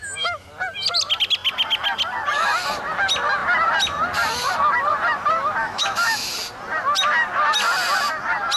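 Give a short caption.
A flock of birds giving honk-like calls, many short calls repeated and overlapping, with a couple of quick rattling trills.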